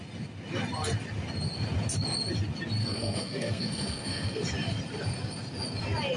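Passenger carriages rolling out of the station as the train departs, wheels squealing with a steady high whine over a low rumble, with a couple of sharp clicks.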